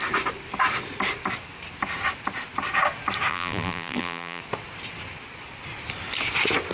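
Pen scratching on a sheet of paper laid on a wooden bench as a name is signed, in short quick strokes; the writing stops about four seconds in, and a few soft rustles follow near the end.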